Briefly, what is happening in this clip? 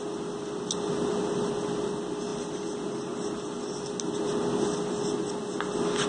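A faint, steady electrical hum, with a few soft rustles and light clicks from a crochet hook and yarn being worked by hand.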